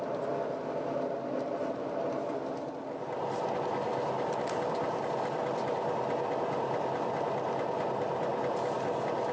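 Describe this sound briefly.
Bus interior while driving.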